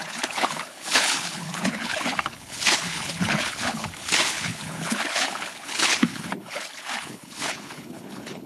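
Shallow muddy water splashing and sloshing about once a second as it is scooped and thrown out with a plastic bucket, with feet moving in the wet mud.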